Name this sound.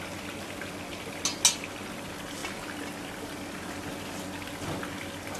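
tweezers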